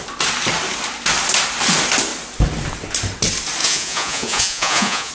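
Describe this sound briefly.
Rapid machine-gun fire.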